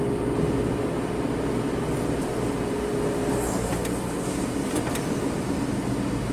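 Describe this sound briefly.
Steady running noise of a vehicle heard from inside while driving along a road: engine and tyre noise at an even level.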